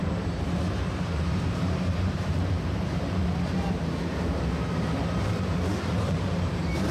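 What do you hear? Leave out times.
Several saloon stock car engines running together as the cars lap in a line, with now and then a brief rev that rises and falls.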